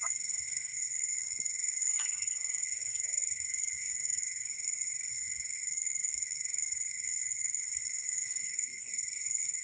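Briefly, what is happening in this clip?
Night insect chorus: several steady high-pitched trills sounding together without a break, with a few faint clicks and rustles of handling.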